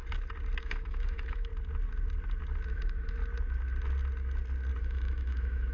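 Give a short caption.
Heavy wind buffeting on the microphone of a moving road vehicle, over the vehicle's running engine and road noise, with the engine note drifting slowly in pitch.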